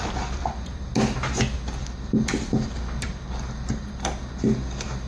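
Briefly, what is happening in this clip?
Pestle stirring and scraping a thick, wet paste of ointment and parsley juice in a small mortar, with scattered light knocks against the bowl.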